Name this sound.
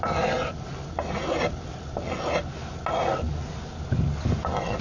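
knife cutting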